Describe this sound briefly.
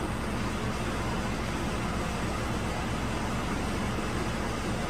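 A 2009 Chevrolet Malibu Hybrid's 2.4-litre four-cylinder engine idling steadily, at about 545 rpm.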